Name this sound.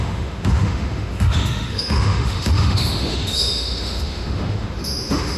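basketball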